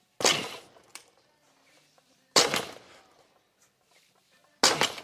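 Barbell loaded with black bumper plates set down on the gym floor three times, about two seconds apart, once per rep of a single-arm deadlift. Each landing is a loud, sudden thud that dies away over about half a second.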